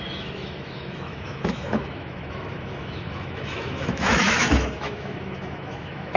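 Handling noises of a plastic wet/dry vacuum head and its cartridge filter: a few light clicks, a noisy rustling burst with a dull thud about four seconds in, and a quick cluster of knocks near the end.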